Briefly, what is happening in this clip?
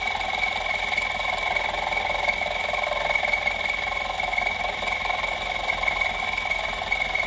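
Small mill-drill, run near its lowest speed on a 500 W motor, with an end mill cutting Uddeholm Sleipner tool steel: a steady high whine over the grinding hiss of the cut.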